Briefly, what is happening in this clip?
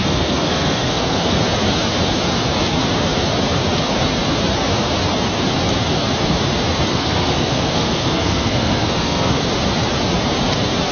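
Steady rush of a large flow of water pouring over a metal grate and chute, an even, unbroken noise.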